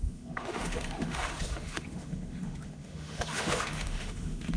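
Wind rumbling on an action camera's microphone on a kayak, with several bursts of hissing noise each lasting about a second.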